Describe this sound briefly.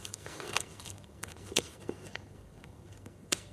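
Backing paper being peeled off a Panini football sticker: faint crinkling of paper with a few sharper ticks as it comes away.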